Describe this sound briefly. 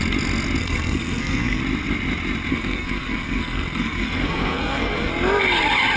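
BMW S1000RR sportbike's inline-four engine running and revving.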